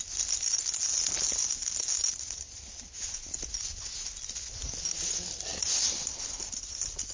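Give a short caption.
Footsteps crunching through snow, irregular.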